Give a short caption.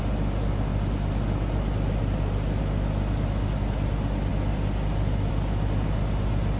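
Crane truck's Caterpillar 3126B diesel engine running at a steady, unchanging speed, driving the hydraulics as the National telescopic crane boom swings and raises.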